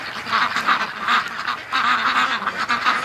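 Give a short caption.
Flock of white Pekin ducks quacking, many calls overlapping without a break.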